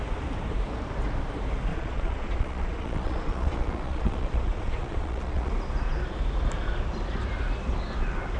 Vallée de la Pétrusse, Luxemburg - walking along the canal
walking along a canal in Vallée de la Pétrusse, the valley within the city
(Olympus LS5, Primo EM172)
Luxemburg City, Luxembourg, 5 July, 20:45